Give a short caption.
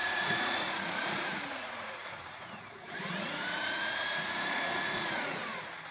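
Corded electric drill boring into a pine board.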